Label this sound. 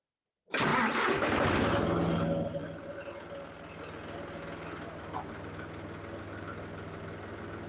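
tractor engine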